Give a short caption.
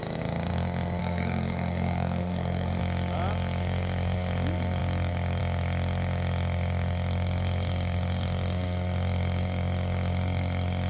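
Small outboard motor on a kayak running.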